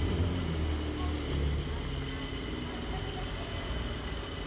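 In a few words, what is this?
car exhaust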